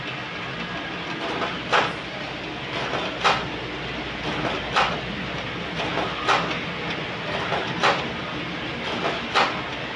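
Brother DCP-T300 inkjet printer's mechanism running steadily, with six sharp clicks evenly spaced about a second and a half apart.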